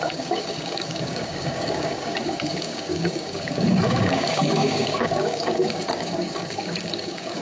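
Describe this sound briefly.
Underwater sound of a scuba diver's regulator.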